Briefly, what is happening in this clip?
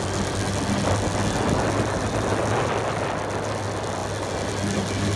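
A four-wheeler (ATV) engine running while the machine is ridden.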